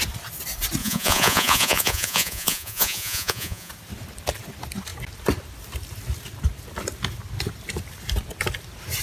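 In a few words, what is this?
mud plastering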